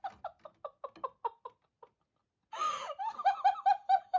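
A woman laughing in quick, evenly paced bursts: a quiet giggling run, a short pause, then a louder fit of laughter starting near three seconds in.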